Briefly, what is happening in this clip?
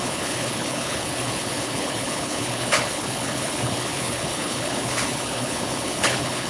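Top-loading washing machine filling with water: a steady hiss of water running into the tub, with a dozen or so sharp ticks at irregular intervals.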